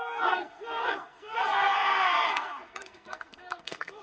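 A high school football team's huddle shout: two short called shouts, then one long, loud shout of many voices together.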